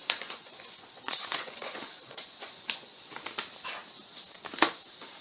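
A folded sheet of paper being unfolded and handled, crinkling and crackling irregularly, with the loudest crackle about four and a half seconds in.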